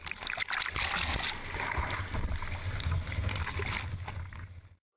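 Whitewater rushing and spraying over a surfboard-mounted camera as the board rides a breaking wave, with a heavy wind-and-water rumble on the microphone and scattered crackles. It fades out shortly before the end.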